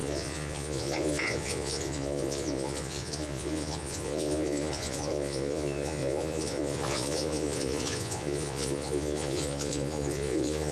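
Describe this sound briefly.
A flock of domestic pigeons cooing, many coos overlapping continuously, with a few short clicks among them.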